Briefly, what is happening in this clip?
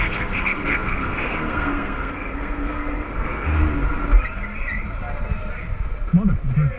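Electric drive of a modified Power Wheels racing kart running along an asphalt track, with a public-address voice in the background.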